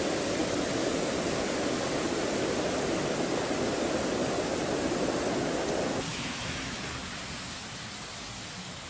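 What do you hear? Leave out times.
Swollen water pouring over a low concrete dam spillway, a loud, steady rush of churning white water.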